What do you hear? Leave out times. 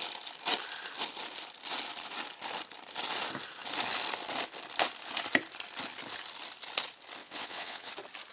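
Plastic packaging crinkling and rustling as a toy figure is unwrapped from bubble wrap and pulled out of a thin clear plastic bag.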